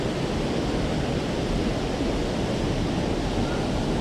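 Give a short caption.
Steady rush of a waterfall plunging into a gorge stream, with the water flowing below it.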